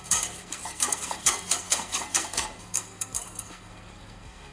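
Wire whisk beating and clinking against the sides of a small stainless-steel saucepan in quick repeated strokes, easing off after about three and a half seconds. It is red wine with agar-agar being whisked as it heats toward the boil.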